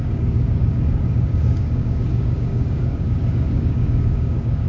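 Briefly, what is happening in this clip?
Steady low rumble of a ship's engine with a constant drone of several hum tones, heard aboard a vessel under way.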